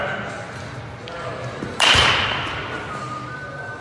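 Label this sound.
baseball bat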